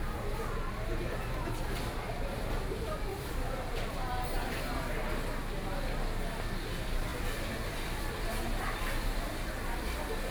中華市場, Hualien City - Walking through the market
Walking through the market, Traffic Sound
Hualien City, 信義街77巷4號, 29 August